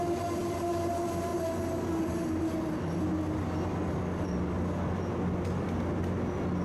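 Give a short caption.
Amtrak Amfleet passenger cars rolling past along the platform with a steady low hum.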